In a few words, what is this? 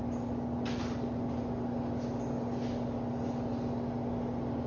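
hum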